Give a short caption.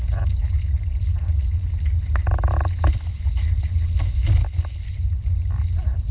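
Heavy wind rumble on a board-mounted action camera's microphone while windfoiling.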